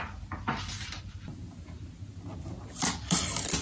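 Soft rustle of a paper setup guide's pages being turned. Near the end come three sharp clicks and snaps as a new HP DeskJet printer is unpacked and its blue packing tape is pulled off.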